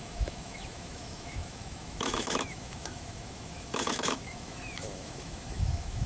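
Two short bursts of a camera shutter firing in rapid succession, about two and three and a half seconds in, with a couple of single clicks between them. Faint short high chirps sound in the quiet background.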